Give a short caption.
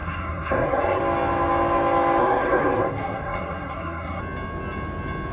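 Freight locomotive's multi-chime air horn blowing the grade-crossing signal, long, long, short, long, over a crossing bell ringing steadily.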